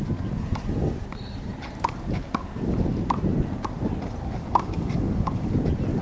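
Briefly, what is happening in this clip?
A one-wall handball rally.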